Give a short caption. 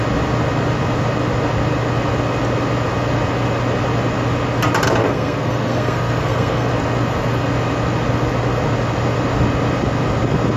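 Steady low machinery hum from running rooftop equipment.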